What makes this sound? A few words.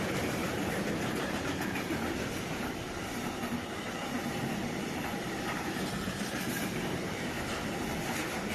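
freight train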